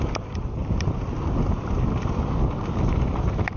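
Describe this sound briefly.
Wind buffeting an action camera's microphone on a fast mountain-bike descent, over tyres rolling on dirt singletrack and short clicks and rattles from the Santa Cruz Bronson bike.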